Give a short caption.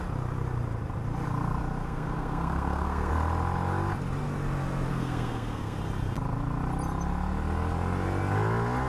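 Yamaha R15 V3's 155 cc single-cylinder engine under way on the road, its pitch climbing several times under acceleration and dropping back between gear changes, over a steady rush of noise.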